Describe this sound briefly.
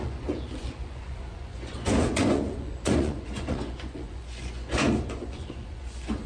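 Sheet-metal top panel of a GE dryer clattering as it is lowered and pressed shut.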